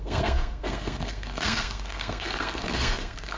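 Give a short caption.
Clear plastic packing tape and a plastic shipping-document pouch being peeled and torn off a cardboard box, crinkling and rustling in irregular bursts.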